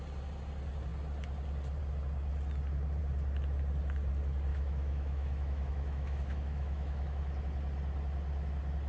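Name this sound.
diesel truck engine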